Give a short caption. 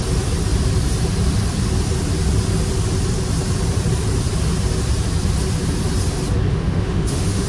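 Continuous hiss of a compressed-air spray gun laying paint, over the steady low rumble and hum of the spray booth's ventilation.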